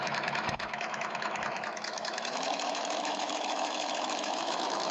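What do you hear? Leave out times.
Simulated engine sound from a Reely Double Boost Sound Simulator Pro sound module, played through its twin speaker: a ticking idle that revs up and back down several times.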